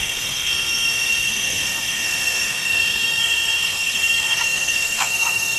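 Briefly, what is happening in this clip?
Diamond blade of a Hi-Tech Diamond slab saw cutting through an agate: a steady high-pitched whine of several tones over a hiss.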